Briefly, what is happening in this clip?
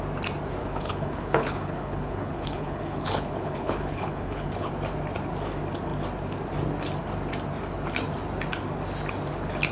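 Close-up eating sounds: mouth chewing and smacking on a fried potato fritter and water-soaked fermented rice (panta bhat), with many short wet clicks and squelches throughout. Fingers also squish and scoop the rice in water in a steel plate, over a steady low hum.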